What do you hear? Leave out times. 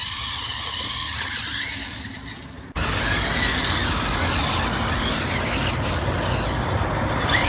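1/18-scale RC rock crawler climbing rock, its small 380-size electric motor and gear drivetrain whining in spurts.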